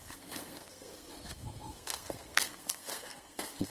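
Footsteps crunching softly on dry fallen leaves, a few irregular steps.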